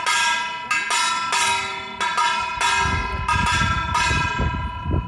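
Brass handbell (yoryeong) of a Korean funeral-bier procession rung repeatedly, about ten clanging strikes at an uneven pace of roughly two a second. The strikes stop a little after three and a half seconds in and the last one rings down. Low rumbling lies underneath in the second half.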